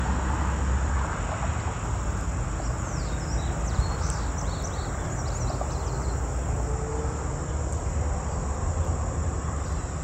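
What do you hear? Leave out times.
Crickets and other insects chirping in a steady evening chorus over a low rumble.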